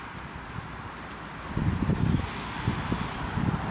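Grey squirrel gnawing on a piece of hard, dry baranka: a fine, fast run of faint crunching clicks. From about halfway, a few louder low, dull thumps come in short clusters.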